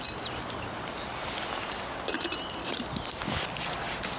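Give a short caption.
A cooking pot on a wood fire.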